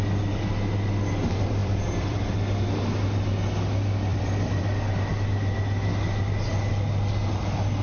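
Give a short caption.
Interior of an MTR MLR electric train, a Metro Cammell car, pulling away: a steady low hum with a faint whine that climbs slowly in pitch as the train gains speed.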